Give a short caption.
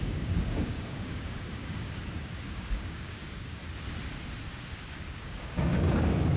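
Thunderstorm: steady rain with rolling thunder.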